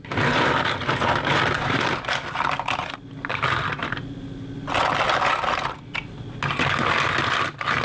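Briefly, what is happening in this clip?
Hard scallop shells clattering and grating against each other as they are scrubbed by hand in a pot of water. The rattling comes in repeated bursts with short pauses between them.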